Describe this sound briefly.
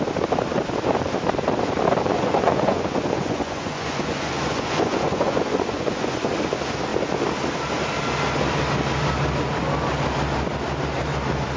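A Regal cabin cruiser's engine runs at low harbour speed with a steady low hum, over water rushing along the hull and wind buffeting the microphone.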